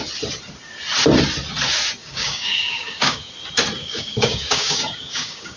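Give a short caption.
Rummaging and handling noises: short rustles and clatters of things being moved about.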